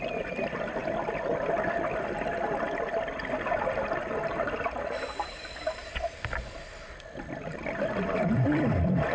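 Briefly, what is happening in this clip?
Scuba diver breathing through a regulator, heard underwater.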